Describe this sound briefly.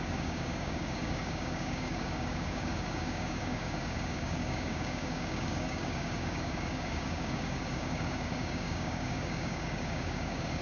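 Several large farm tractors' diesel engines running steadily at idle, one of them a John Deere 9520R.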